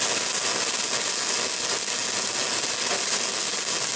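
MIG welding arc crackling and sizzling steadily as a bead is laid, stopping suddenly near the end when the trigger is released.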